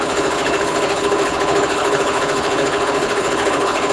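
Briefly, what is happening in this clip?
Electric household sewing machine running steadily at speed, stitching a long seam through layered fabric.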